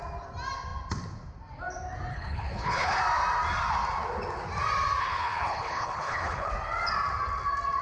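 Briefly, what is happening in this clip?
Volleyball rally in a reverberant gymnasium: thumps of the ball being struck and players' shoes on the hardwood floor, with girls' voices calling and shouting.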